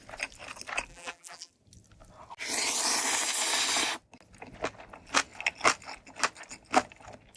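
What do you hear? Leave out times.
Close-miked eating of Korean ramyeon with dumplings and rice cakes. Quick chewing runs throughout.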